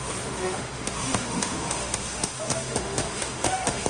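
Long knife cutting along a bluefin tuna's backbone and ribs, the blade ticking against bone in sharp, irregular clicks that come more often near the end, over a steady low hum.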